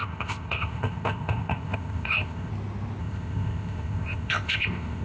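Domestic hen clucking softly while being held: a run of quick low clucks, then a louder cluck with a falling pitch about two seconds in, and two or three short, sharper calls a couple of seconds later.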